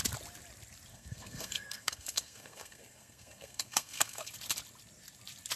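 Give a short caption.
Hands digging and groping through wet mud and shallow water, with irregular sloshing, splashing and short wet clicks.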